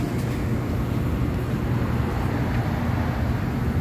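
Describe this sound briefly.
Steady low rumble of background noise.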